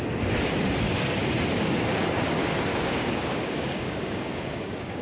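Ocean surf: a wave breaks about half a second in and its wash swells, then slowly dies away.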